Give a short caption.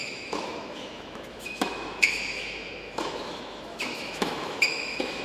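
Tennis rally.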